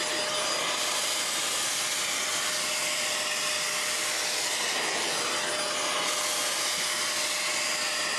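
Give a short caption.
Vacuum cleaner running steadily with a constant whine, its hose nozzle drawn along model railway track sucking up loose ballast.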